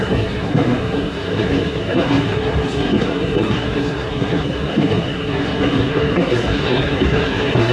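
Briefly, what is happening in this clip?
Ohmi Railway 220-series electric car with nose-suspended (tsurikake) traction motors running at speed, heard from inside the car: a steady motor and gear hum under the clickety-clack of the wheels over rail joints.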